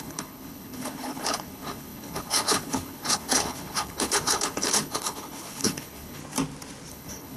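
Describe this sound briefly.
Hobby knife blade prying and scraping at the edge of a violin's top, opening a slot for the saddle: an irregular run of sharp wooden clicks and short scrapes, coming in clusters with quieter pauses between.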